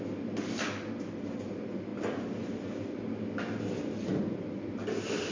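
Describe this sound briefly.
A drywall knife scraping joint compound along plasterboard in about five short strokes, over a steady low rumble.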